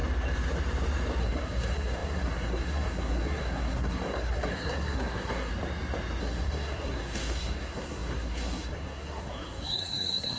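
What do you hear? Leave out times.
MBTA commuter rail train of bilevel coaches passing along the tracks.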